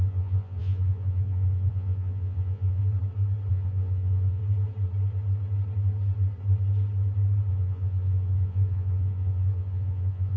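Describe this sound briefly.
Siemens iQ700 front-loading washing machine spinning its drum in the intermediate spin between rinses, a steady low hum.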